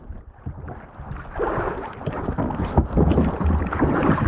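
Kayak bumping and scraping with water splashing around it while someone struggles to climb in, with wind rumbling on the microphone.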